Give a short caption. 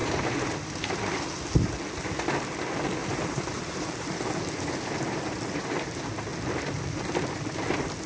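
Heavy monsoon rain pouring steadily, heard from inside a vehicle, swelling and easing a little.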